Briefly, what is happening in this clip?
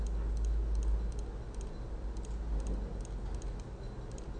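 Computer mouse clicking repeatedly, a quick irregular series of faint clicks, over a steady low hum.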